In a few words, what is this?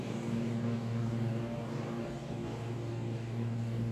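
machine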